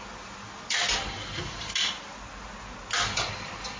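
Mechanism of a small Dolce Gusto capsule sealing machine clacking: five sharp clicks, some in quick pairs, about once a second.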